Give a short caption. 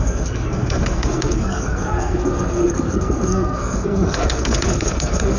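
Domestic pigeons cooing in low, repeated calls.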